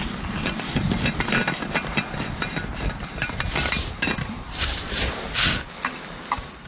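Stopper of a stainless steel vacuum flask being unscrewed and handled: a run of small clicks, scrapes and rubs from the threads and the metal body.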